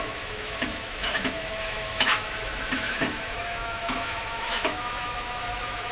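Sliced onions and tomatoes sizzling in a kadai while a metal spoon stirs and scrapes through them, with a few sharp knocks of the spoon against the pan.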